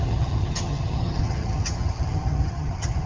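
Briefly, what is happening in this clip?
A train rolling past close by: a steady deep rumble with regular clicks of wheels over rail joints.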